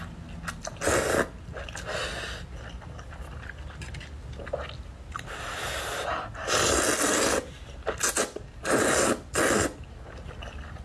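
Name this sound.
noodle slurping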